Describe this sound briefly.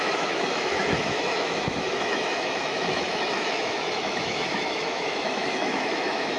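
Freight train of container wagons and tank cars rolling past at close range, with a steady rumble and a dense clatter of wheels on the rails.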